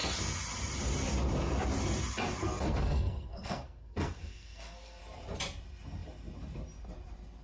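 Train's sliding doors working with a loud hiss of air, ending in a heavy thump about two and a half seconds in. A few lighter clicks follow over the train's low rumble.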